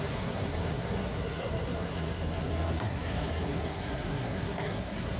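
A motor running steadily with a low hum, with a few light clicks over it.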